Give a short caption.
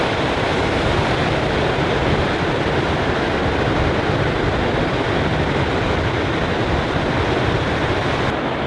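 Ocean surf breaking: a steady, loud rush of crashing waves and whitewater.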